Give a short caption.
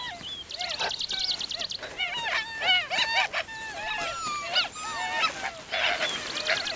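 Ethiopian wolves squealing and yelping in a pack greeting: many short high squeaks that rise and fall.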